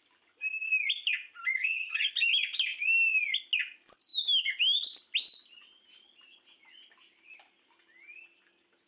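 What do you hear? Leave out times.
Oriental magpie-robin (kacer) singing.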